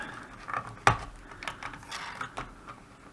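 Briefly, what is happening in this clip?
Small plastic clicks and rustling as stepper-motor cable connectors are worked loose on an Ender 3 Pro 3D printer's mainboard.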